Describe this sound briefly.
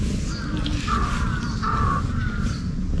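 Crows cawing, a run of about ten short, harsh calls in quick succession, over the soft rustle of a brush drawn through a cat's fur.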